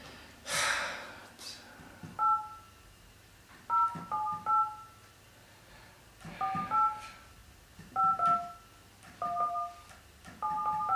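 Touch-tone telephone keypad dialing: about a dozen short two-tone beeps in quick groups of two or three as a number is keyed in on a corded landline phone.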